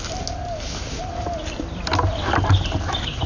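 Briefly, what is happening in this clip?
A bird calling.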